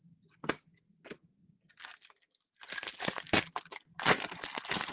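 Trading card pack wrapper being torn open and crumpled by hand: a couple of light clicks, then loud crinkling from about two seconds in, in two long stretches.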